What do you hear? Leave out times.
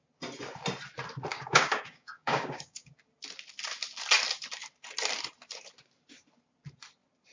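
A trading card hobby box being opened and its packs torn and handled: irregular bursts of tearing, rustling and crinkling of cardboard and wrappers, some sharp and clicky.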